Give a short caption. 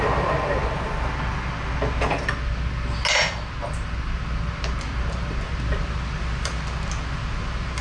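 Drill press running.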